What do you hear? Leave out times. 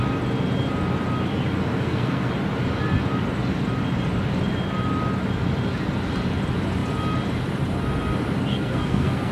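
Heavy construction machinery running steadily with a diesel drone.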